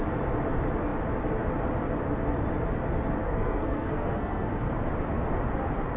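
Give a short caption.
Large waterfall pouring into a misty gorge: a steady, unbroken rush of falling water.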